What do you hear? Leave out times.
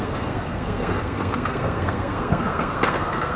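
Hero Honda Karizma motorcycle's single-cylinder engine idling steadily, with a few faint clicks.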